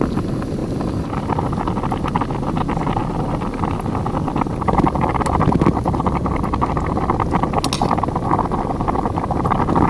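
Linguine boiling in a Jetboil pot over its gas burner: a steady bubbling over the burner's hiss, with a few light knocks as the pasta is stirred with a utensil.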